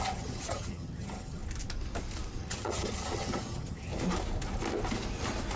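Plastic packaging and shredded-paper filler in a cardboard box rustling and crinkling as a wrapped package is handled and picked at with fingernails, with a few light clicks and taps.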